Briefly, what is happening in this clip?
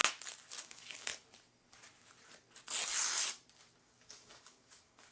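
Blue tape being pulled and peeled off foam packing.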